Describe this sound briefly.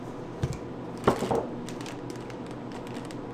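Food-preparation handling sounds: soft squishing over a steady low hum.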